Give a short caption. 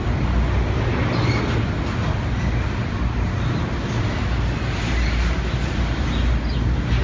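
Double-stack intermodal freight train rolling past close by: a steady rumble and clatter of steel wheels on rail from the loaded well cars, with brief high squeaks and clicks scattered through it.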